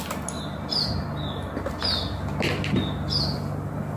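Small birds chirping, short falling chirps repeated every second or so, with a few sharp metallic clicks and knocks from the small engine and tools being handled on the workbench, over a faint low steady hum.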